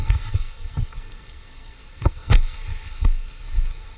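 Scattered sharp knocks and scuffs close to the helmet camera's microphone, with the loudest pair about two and a half seconds in, from a person shifting on rock in a wingsuit. A low wind rumble on the microphone runs underneath.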